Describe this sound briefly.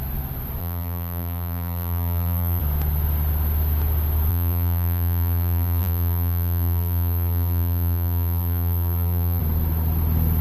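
Cessna 152's four-cylinder Lycoming piston engine and propeller running.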